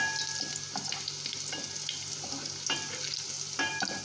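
Minced garlic sizzling in olive oil in an aluminium pot, still pale and not yet browned, while a wooden spatula stirs it. The spatula knocks against the side of the pot several times, some knocks leaving a short metallic ring.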